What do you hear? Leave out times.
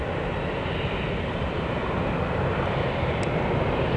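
Twin-engine jet airliner's engines at takeoff power as it starts its takeoff roll: a steady jet noise that grows gradually louder.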